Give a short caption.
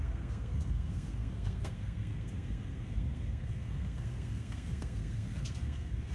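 Steady low rumble of a moving passenger train heard from inside the rail car, with a few faint, scattered clicks.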